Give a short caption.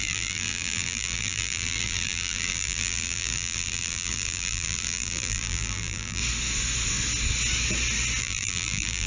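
Steady hiss with a low hum underneath and no distinct events. Its level steps up or down abruptly a few times, at cuts between takes.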